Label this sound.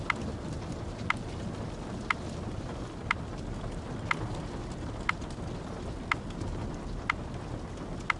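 clock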